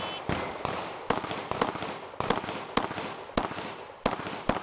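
A shot-timer start beep, then a Glock 26 subcompact 9mm pistol firing a string of about seven shots at a steady pace, roughly one every half second. Fainter gunshots are mixed in among them.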